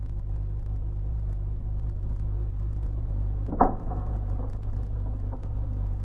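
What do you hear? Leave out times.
Low, steady rumbling drone of an old film soundtrack, slowly swelling in loudness.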